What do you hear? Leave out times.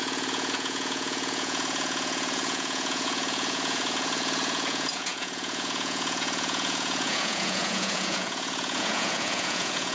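Small single-cylinder diesel engine powering a concrete block-making machine, running steadily.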